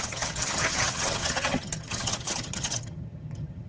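Plastic packaging crinkling as it is handled, a dense crackle that stops suddenly about three seconds in.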